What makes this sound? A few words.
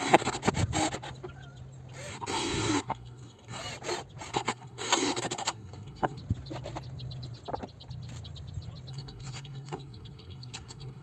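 cordless drill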